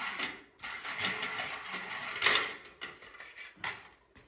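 Square metal shower drain grate scraping and rubbing against the drain body as it is test-fitted for height against the tile, loudest about two and a half seconds in, with a single knock about three and a half seconds in.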